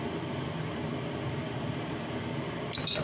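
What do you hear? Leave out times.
Steady low hiss and hum of a pan of broth heating on the stove, not yet at the boil.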